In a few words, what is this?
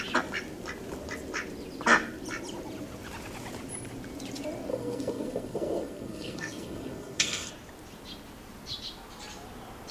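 duck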